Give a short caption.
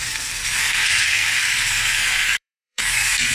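Onions, tomatoes and garlic sizzling in oil in a metal wok while a spatula stirs and scrapes them.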